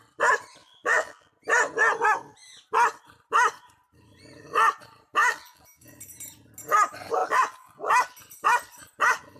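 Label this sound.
dog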